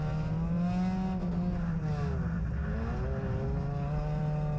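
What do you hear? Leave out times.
Fiat Seicento's 900 cc four-cylinder engine heard from inside the cabin, revving hard through a slalom run. The pitch keeps climbing and falling as the driver accelerates, lifts and brakes between cones, with several deeper drops and fresh climbs.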